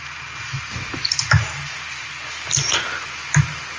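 A handful of faint, scattered computer mouse clicks over quiet room hiss.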